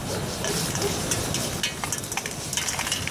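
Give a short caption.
Dried maize shelled by hand, kernels clicking as they rub off the cob and drop onto a steel plate, beside a wood fire.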